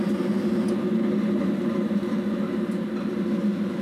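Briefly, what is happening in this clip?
Homemade waste oil burner running with waste oil being pumped in: the flame in the burn chamber roars steadily under a constant low hum, with air blown in by a central heating boiler fan. A few faint ticks sound over it.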